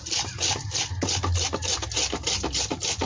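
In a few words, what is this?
fish scaling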